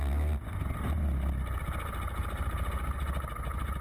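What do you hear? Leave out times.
Dirt bike engine revving up and down as the bike is ridden, heard from a camera mounted on the bike, with heavy wind rumble on the microphone.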